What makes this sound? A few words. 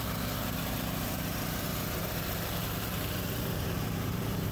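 lawn mower engine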